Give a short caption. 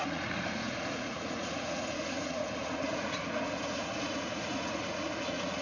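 Zetor 7711 tractor's four-cylinder diesel engine running steadily, with its rear-mounted drum mower cutting grass.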